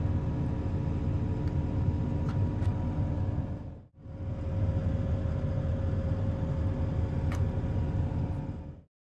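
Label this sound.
loader engine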